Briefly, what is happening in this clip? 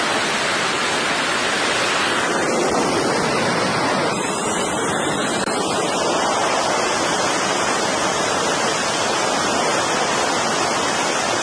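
Steady, even roar of jet aircraft engines running on a carrier flight deck, a dense hiss-like noise with no distinct tone.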